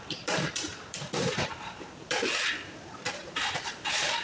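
Gloved hands laying electrical wires into plastic trunking: irregular clicks, rustles and scrapes of wire and plastic being handled, the loudest about half a second and one and a half seconds in.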